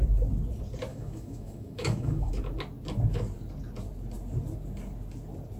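Scattered light clicks and knocks of hand tools and metal fittings being worked loose on a Yanmar marine diesel's turbocharger, over a low rumble.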